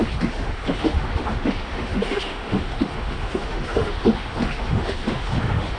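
River water gurgling and lapping against the side of a wooden boat under way, in small irregular splashes over a low rumble.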